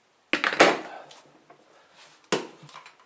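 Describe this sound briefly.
Short knocks and clatter of tools and a board being handled on a workbench.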